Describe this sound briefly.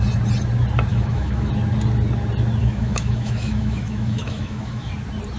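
Kitchen knife slicing cooked pig intestine on a wooden chopping board, with a couple of sharp knocks of the blade against the board, over a steady low hum.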